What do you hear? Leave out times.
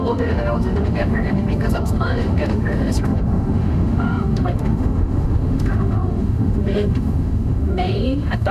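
Steady low road and engine drone inside a moving car's cabin, with a woman talking over it.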